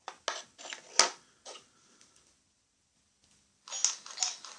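Small plastic figurines being handled and set down on a desk: a run of light clicks and knocks in the first two seconds, then more handling noise near the end.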